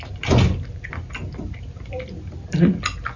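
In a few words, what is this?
chewing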